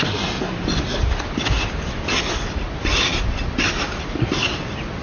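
A flat digging blade on a long bamboo handle scraping and jabbing into hard, dry soil, about seven short scraping strokes in quick succession.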